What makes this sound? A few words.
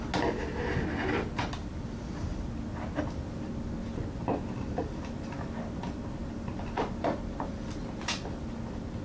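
computer parts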